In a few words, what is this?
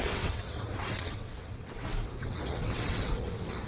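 footsteps in brush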